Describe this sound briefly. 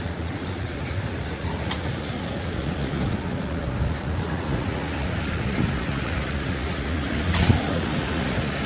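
Road traffic: cars passing along a street, a steady low rumble of engines and tyres. A few short knocks stand out.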